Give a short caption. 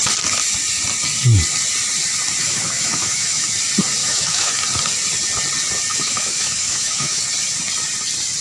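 Soft, scattered rustling of a plastic sack and a pile of wild mushrooms as a hand stirs through them, with a few light clicks. Under it runs a steady high hiss of forest insects.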